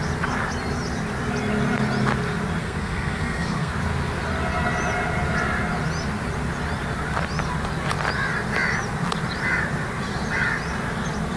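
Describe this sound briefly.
Crows cawing among other scattered bird calls, over a steady low rumble of open-air background noise.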